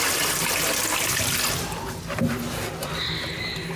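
Tap water running into a sink, shut off about two seconds in, followed by a single light knock.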